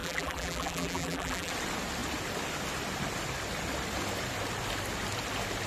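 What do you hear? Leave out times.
Shallow, rocky river flowing over stones: a steady rush of running water.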